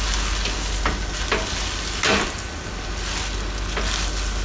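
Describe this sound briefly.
Silicone spatula stirring and scraping a potato, carrot and rice-vermicelli filling around a nonstick wok, with a faint frying sizzle and scattered knocks of the spatula against the pan.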